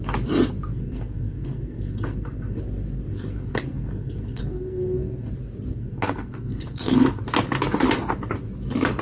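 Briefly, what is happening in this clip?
Chips being crunched and chewed at close range, a steady run of small crackly bites, with louder bouts of crunching and rustling now and then as a hand goes into the chip bag.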